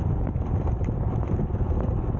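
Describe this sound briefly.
Yamaha motorcycle engine accelerating.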